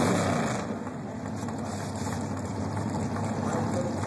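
Dragster engine idling, with a loud rushing burst in the first second that eases off.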